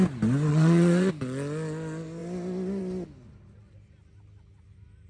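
Pickup truck engine revving high, its pitch dipping briefly twice, then dropping away suddenly about three seconds in, leaving a faint low rumble.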